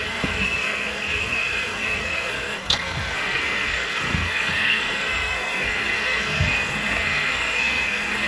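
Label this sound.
hand mixer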